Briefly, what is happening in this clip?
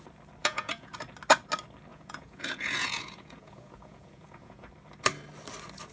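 A metal fork clicking and scraping against the ring pull and lid of a ring-pull tin can as it is levered up, in a series of sharp clicks.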